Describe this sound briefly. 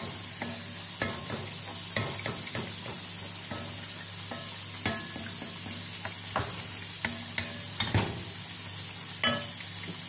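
A wooden spoon stirring rice in a stainless steel pot, with scattered short knocks and scrapes of the spoon against the pot over a steady hiss.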